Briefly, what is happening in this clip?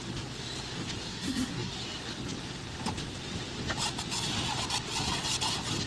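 Concrete pump's engine running with a steady low drone while wet concrete pours from the delivery hose onto the slab, with scattered knocks and splashes.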